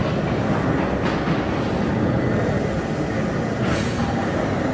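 Victorian James Watt & Co. rotative steam beam engine running, a steady mechanical clatter and rumble of its beam, links and rods, with a few short sharp bursts of noise.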